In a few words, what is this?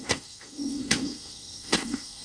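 knocks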